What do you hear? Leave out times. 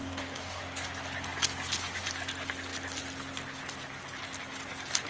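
Footsteps crunching on a gravel path and forest ground, with scattered sharp crunches and clicks over a steady low hum.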